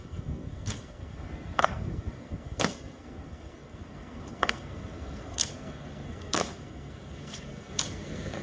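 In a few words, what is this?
marching footsteps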